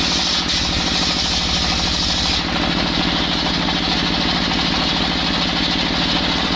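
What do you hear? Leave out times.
Single-cylinder horizontal diesel engine running steadily with an even low pulse, belt-driving a circular saw bench.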